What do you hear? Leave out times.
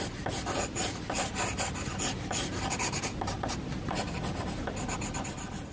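Rapid sketching strokes of a drawing tool scratching across paper, with short sharp ticks as the tip strikes the sheet.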